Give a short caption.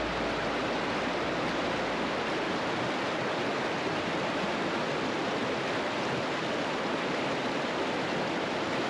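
Whitewater of a mountain creek rushing over rocks, loud and steady.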